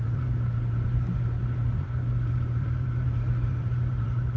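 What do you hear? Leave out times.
Steady low hum, unchanging throughout, with a faint steady higher tone above it.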